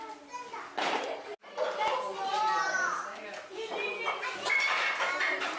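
Young children's voices chattering and calling out, words not clear, with a brief dropout about one and a half seconds in.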